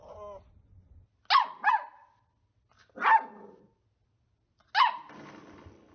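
A small dog barking: four sharp barks, two in quick succession about one and a half seconds in, then single barks about three and five seconds in.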